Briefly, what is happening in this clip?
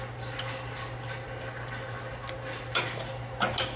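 Metal lockdown bar of an HZ-40 centrifugal barrel finishing machine being levered down into place and latched.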